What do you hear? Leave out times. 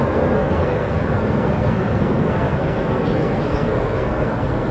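Boeing 747 freighter's four jet engines on final approach to landing: a steady rumble that eases slightly as the jet moves away down the runway.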